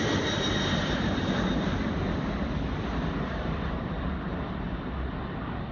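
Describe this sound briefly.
McDonnell Douglas MD-10 three-engined freighter's turbofans at takeoff power as it rolls and climbs out.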